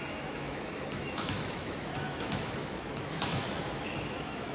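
A volleyball bouncing three times on a hardwood gym floor, about a second apart, echoing in the hall. A few short high squeaks come in between.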